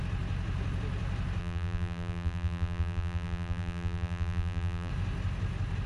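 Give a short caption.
Tow truck engine idling steadily, a constant low rumble.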